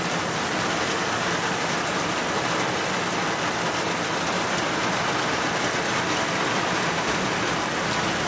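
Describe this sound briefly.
Heavy rain pouring steadily, an even rushing hiss of downpour on trees and surfaces during a thunderstorm.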